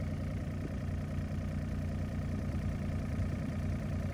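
Mini excavator's diesel engine idling steadily, heard close up during a blow-by check with the crankcase cap loose. Little gas pushes out of the crankcase, a sign of well-sealed pistons in a smooth-running engine.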